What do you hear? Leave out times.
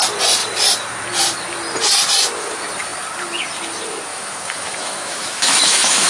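Cats crunching dry food from ceramic bowls.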